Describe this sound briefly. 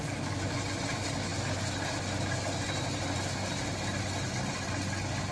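Kubota DC-70 combine harvester running steadily while harvesting, a constant diesel engine hum over a broad rush of machinery noise.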